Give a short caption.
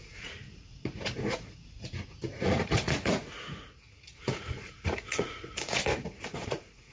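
Scissors cutting through packing tape on a cardboard shipping box, with tape tearing and cardboard scraping and rustling in irregular sharp clicks and snips.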